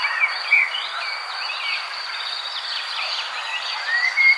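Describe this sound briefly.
Nature ambience: insects trilling steadily in a fast, even, high pulse, with birds chirping in short bursts on and off throughout.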